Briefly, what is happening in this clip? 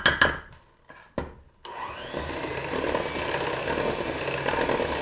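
A quick run of sharp knocks.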